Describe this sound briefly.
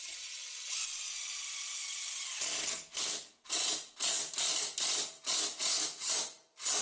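Drill driving a self-drilling screw through a ground wire's ring terminal into the mower's steel frame.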